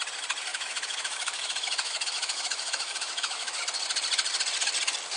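Two RC scale crawler trucks, a Ford pickup and a Scout, driving over snow: the whir and clicking of their electric motors and geared drivetrains, with tires crunching the snow. It grows a little louder, then cuts off near the end as the trucks stop.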